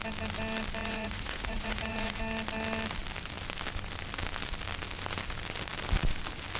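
Morse code sent as a low-pitched tone in dots and dashes, played from a worn 78 rpm shellac record, stopping about three seconds in. Record surface crackle and hiss carry on after it, with one loud click near the end.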